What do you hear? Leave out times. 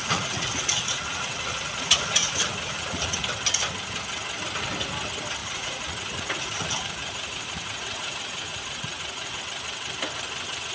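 Diesel engine of a transit concrete mixer truck running steadily at a distance, a low rumble with scattered faint clicks.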